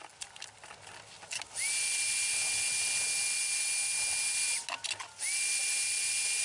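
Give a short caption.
Black+Decker heat gun blowing in three stretches, a steady hiss with a high whine that slides up briefly each time it is switched on, heating a stuck battery-compartment screw to soften its threadlocker.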